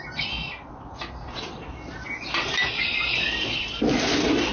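Metal clinks and hammer taps on a stripped Dodge 360 Magnum V8 block as a part is tapped out with a dowel: a few light ticks, then two sharp clinks about two and a half seconds in that ring on briefly, and a heavier knock about four seconds in.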